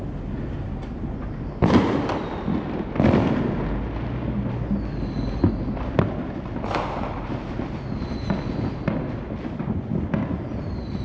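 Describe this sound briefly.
Fireworks going off all around: a constant low rumble of distant bangs.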